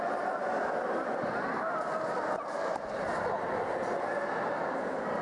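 Spectators and coaches shouting and talking at once during a judo bout, a loud, steady din of many voices with no single voice standing out.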